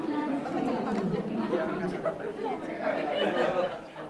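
A group of people talking at once, overlapping chatter with no single voice standing out.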